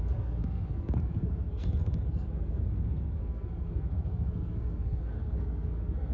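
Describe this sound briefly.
Route bus running, heard from inside the cabin: a steady low engine and road rumble.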